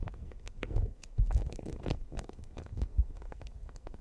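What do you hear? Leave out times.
Handling noise.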